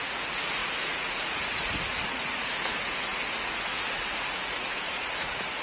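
Steady hiss of rain falling, even and unbroken, with a single sharp click near the end.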